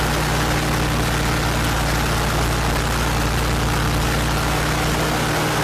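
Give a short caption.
Rotax 503 two-cylinder two-stroke engine of a Challenger 2 ultralight running steadily during a ground run, heard close up with the steady rush of its spinning propeller. The engine note creeps slightly upward in pitch.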